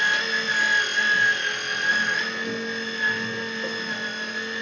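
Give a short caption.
12-volt electric motor of a MORryde motorized cord storage reel running with a steady whine as it winds a 50-amp RV power cord onto the drum, with a few light knocks.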